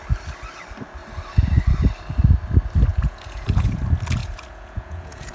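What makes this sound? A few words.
microphone handling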